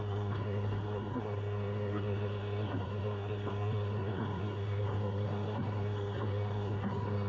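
Monoprice Maker Select 3D printer running mid-print: a steady hum from its fans and motors, with short chirps about every three-quarters of a second as the print head moves back and forth. It runs without squeaking, now broken in.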